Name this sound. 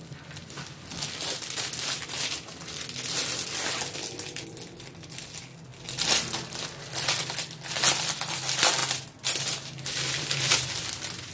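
plastic wrap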